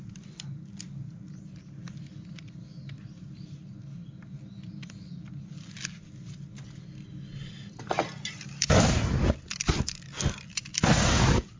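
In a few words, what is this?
spray can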